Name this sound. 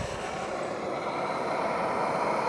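gas burner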